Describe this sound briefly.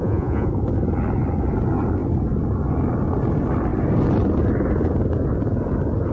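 Wind buffeting the microphone on an exposed hilltop: a loud, steady low rumble.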